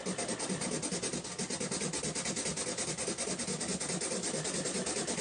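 Prismacolor colourless blender pencil rubbed over layered coloured pencil on paper: a faint, steady scratching of quick back-and-forth strokes as it blends the colours together.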